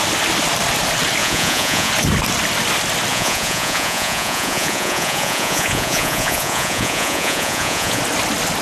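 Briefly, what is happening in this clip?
Creek water running over shallow riffles, a steady rushing hiss.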